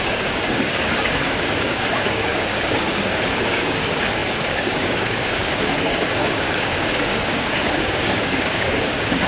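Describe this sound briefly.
Small mountain waterfall pouring over rock: a steady rush of falling, splashing water.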